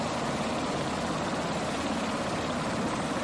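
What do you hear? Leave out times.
Navy MH-60S Seahawk helicopters running on the ground with rotors turning: a loud, steady mix of twin turboshaft engine whine and rotor-blade noise.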